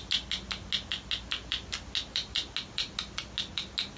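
A small plastic jar of loose eyeshadow pigment tapped over and over, light clicks at about five a second in a steady rhythm, to shake pigment out into its cap.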